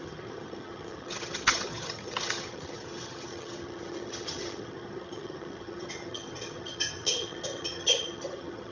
Rodelbergweg, Baumschulenweg, Berlin, Deutschland - Küche